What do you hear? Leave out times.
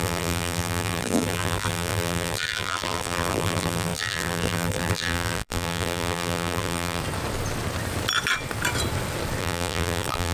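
A metal spoon stirring chopped raw meat and seasonings in a metal pot: clinks and scrapes against the pot come in several bursts over a steady background hiss.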